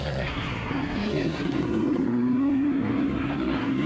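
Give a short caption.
Motocross bike engine heard on board at racing speed, the revs rising and falling again and again with the throttle over the track.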